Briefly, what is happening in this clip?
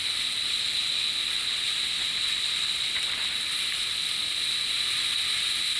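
Whitewater rapids rushing and splashing around a kayak, a steady loud hiss of turbulent river water.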